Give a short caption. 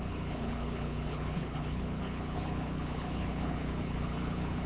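Firewood processor's engine running steadily at a constant pitch as wood is split, with a few short wooden knocks and clatters scattered through.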